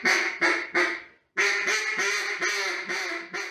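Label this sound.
duck call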